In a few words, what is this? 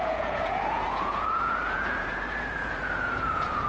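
siren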